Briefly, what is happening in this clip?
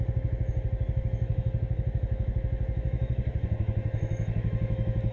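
Single-cylinder motorcycle engine running at low revs as the bike rolls slowly.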